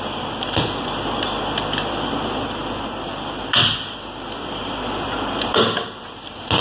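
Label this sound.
frequency inverter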